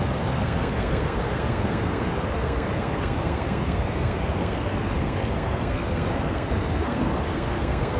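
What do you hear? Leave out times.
The Rhine Falls, a large, powerful river waterfall: a steady, loud rush of heavy water pouring and crashing over the rocks.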